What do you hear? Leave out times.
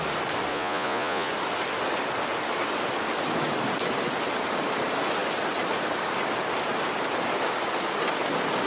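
Gentle rain falling steadily: an even hiss of rainfall, with now and then a single drop ticking sharply above it.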